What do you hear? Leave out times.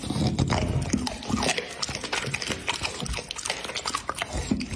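A bully-breed dog chewing raw chicken taken from a hand, with irregular wet smacking and chomping that goes on throughout.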